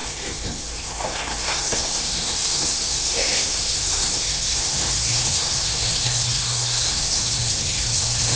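Garlic and green chillies sizzling in butter in a frying pan. The sizzle grows louder about one and a half seconds in as chopped onions go into the pan, then holds steady.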